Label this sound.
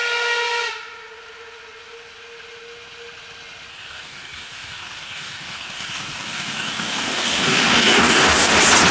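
steam train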